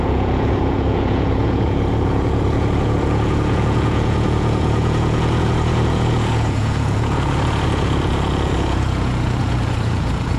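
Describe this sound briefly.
Quad bike engine running steadily under way, its pitch rising and falling a little with the throttle and easing off briefly several times.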